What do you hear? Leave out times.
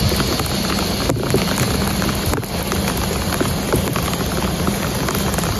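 Steady rain falling on grass and leaves: an even hiss full of small drop ticks.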